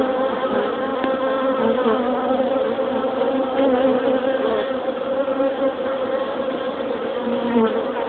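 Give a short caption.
Honeybees buzzing.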